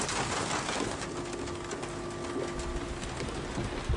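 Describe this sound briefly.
Pigeons cooing.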